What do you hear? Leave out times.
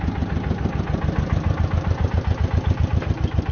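Công nông farm truck's single-cylinder diesel engine running steadily, a rapid even chugging that carries on throughout.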